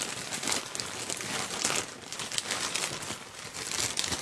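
A parcel mailer bag crinkling and rustling in irregular crackles as it is handled and opened.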